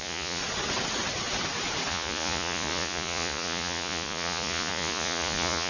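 Steady rushing noise, like heavy hiss or rain, spread evenly from low to high pitch and masking any speech.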